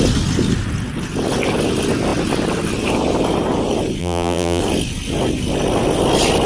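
Wind buffeting the microphone of a handheld camera on a moving mountain bike, a steady low rumble with a couple of brief lulls about three and a half and four and a half seconds in.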